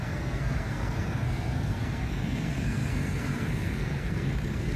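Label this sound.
ambient rumble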